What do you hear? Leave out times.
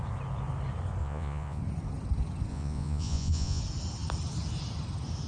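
Golf club strikes on the ball.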